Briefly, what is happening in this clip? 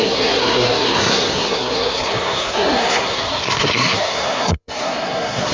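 Vacuum cleaner hose sucking up a pile of cereal pieces, beads and other small debris off a rug.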